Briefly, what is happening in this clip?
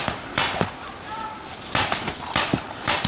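Paintball markers firing: about a dozen sharp pops, many in quick pairs, at an uneven pace.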